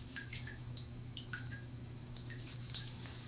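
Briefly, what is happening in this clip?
Water dripping into a bathtub.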